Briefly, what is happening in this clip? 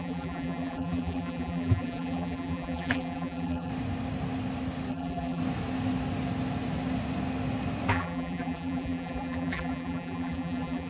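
A steady low hum, like a fan or kitchen appliance running, with a few short sharp clicks and taps as spice shakers are opened, used and set down on the counter.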